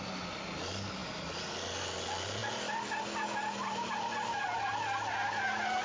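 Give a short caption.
Diesel semi-truck tractor revving with a rising whine.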